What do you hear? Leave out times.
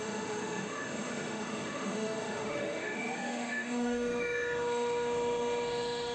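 CNC router spindle cutting through an MDF sheet: a steady, high-pitched whine with a hiss of cutting noise.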